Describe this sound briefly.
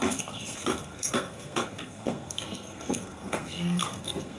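A person eating amala and okra soup with his fingers: faint, irregular wet smacks, squelches and chewing clicks.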